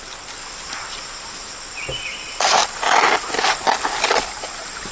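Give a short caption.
Long-handled digging tool chopping and scraping into loose clay soil: scattered dull strikes.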